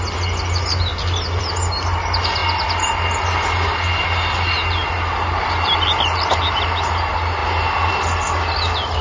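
Small birds chirping in short, repeated calls over a steady low rumble, which grows louder near the end.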